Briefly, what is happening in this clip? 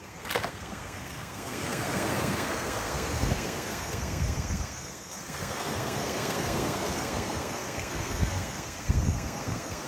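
Small waves breaking and washing up a sandy beach, a steady rush of surf that swells and eases, with wind buffeting the microphone.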